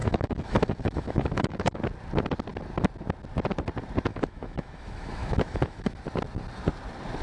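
Wind buffeting the microphone from a moving vehicle: irregular crackles and gusts over a low road rumble.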